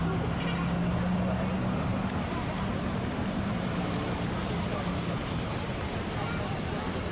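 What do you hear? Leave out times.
Busy road traffic passing steadily close by, a constant noise of engines and tyres with a low engine hum that rises and falls, mixed with indistinct voices of people talking.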